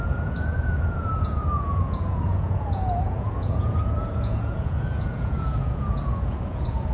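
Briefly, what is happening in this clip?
Ambulance siren in a slow wail.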